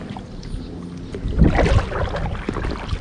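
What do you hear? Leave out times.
Kayak paddle strokes from an inflatable boat: the blade dipping and splashing in the water, with a few sharp low thumps of the paddle or body against the boat.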